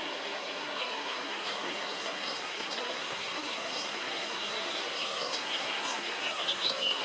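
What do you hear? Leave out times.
Steady rushing of a river in spate, high with brown floodwater.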